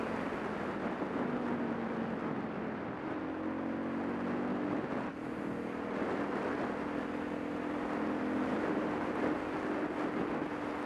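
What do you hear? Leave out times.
Supermoto motorcycle engine running at road speed, its pitch stepping up and down a few times with throttle and gear changes, under heavy wind rush on the bike-mounted camera's microphone that swells in gusts.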